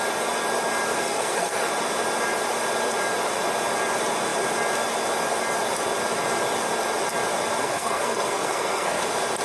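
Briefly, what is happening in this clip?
Electric hot-air popcorn popper running, its fan blowing steadily.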